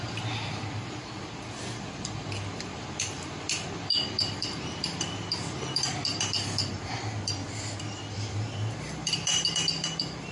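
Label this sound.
cutlery on glass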